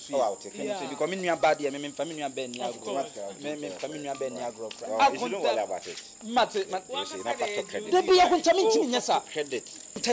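People talking back and forth, over a steady high-pitched insect-like chirring that runs on unbroken behind the voices.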